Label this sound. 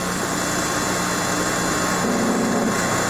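electrical hum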